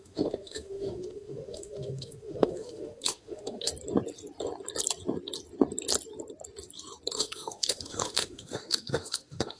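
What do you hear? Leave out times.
Close-miked biting and chewing of hard white sticks: many sharp, irregular crunches and crackles in quick succession.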